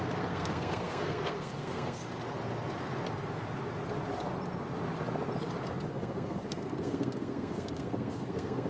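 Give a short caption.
Steady city road-traffic noise heard from a moving hand-pulled rickshaw, with the rumble of its wheels rolling on the road and a few short clicks and rattles.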